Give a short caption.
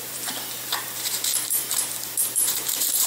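Spaniel eating food scraps off a paper wrapper: faint, irregular clusters of short clicky chewing, licking and paper-rustling sounds, with pauses between them.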